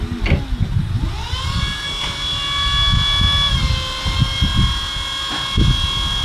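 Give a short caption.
Battery-electric Linde forklift's hydraulic pump motor whining.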